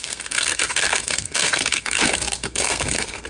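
Foil wrapper of a 2023 Topps Series 2 baseball card pack being pulled open and crinkled in the hands, a dense run of irregular crackles and rustles.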